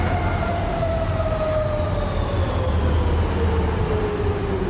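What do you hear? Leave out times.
Metro train pulling into an underground station, its motor whine falling steadily in pitch as it brakes over a steady rumble.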